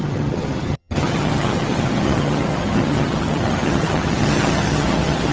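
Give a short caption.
Ocean surf breaking on a rocky shore: a steady rushing wash of waves, with wind on the microphone adding a low rumble.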